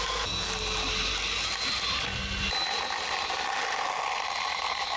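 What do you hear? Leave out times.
Homemade robot lawn mower running on grass, its brushless blade motor spinning the cutting blades and its DC drive motors whining: a steady mechanical whir with a high whine.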